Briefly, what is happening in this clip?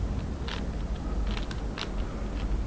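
Plastic Rubik's cube being twisted by hand. The layers turn with irregular sharp clicks, about a dozen of them, some in quick pairs.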